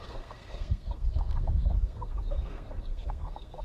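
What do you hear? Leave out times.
Chickens clucking, with short high peeps throughout, over a low rumble.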